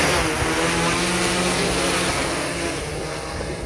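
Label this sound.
drone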